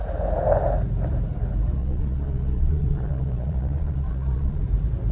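Steady low rumble of engine and road noise inside the cabin of a moving van.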